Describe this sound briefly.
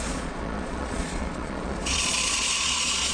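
Scattered clicks, knocks and rattles of objects being handled, over a steady hum.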